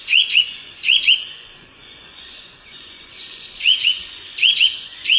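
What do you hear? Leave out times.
Eurasian nuthatch calling.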